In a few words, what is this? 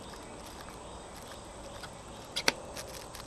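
plastic bag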